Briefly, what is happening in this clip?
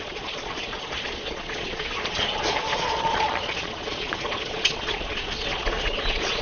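Liquid trickling and bubbling in a hot iron wok of braised fish, a steady wet hiss with scattered small clicks.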